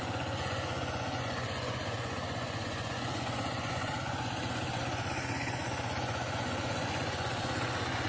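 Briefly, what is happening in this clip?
Single-cylinder diesel engine of a two-wheel power tiller running steadily under load while its rotary tiller works the soil.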